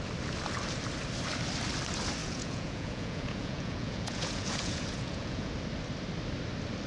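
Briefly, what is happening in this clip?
Wind buffeting the microphone over a steady rushing of floodwater through the open gates of Lock and Dam 19 on the Mississippi, with a few brief hissing gusts.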